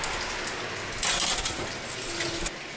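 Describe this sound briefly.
Kitchen handling noise: aluminium foil crinkling and a foil-lined baking tray scraping and knocking on a wire oven rack.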